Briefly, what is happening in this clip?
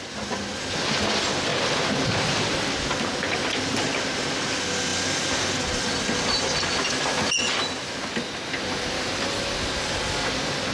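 Caterpillar 320D hydraulic excavator digging into a pile of large rocks: its diesel engine and hydraulics run steadily.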